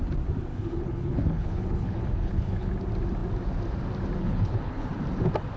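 Wind buffeting the microphone over the rumble of an ICE recumbent trike rolling along an asphalt street, with a sharp click about five and a half seconds in.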